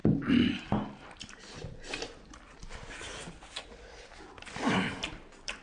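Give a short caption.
Two people eating rice with their hands: chewing and mouth sounds.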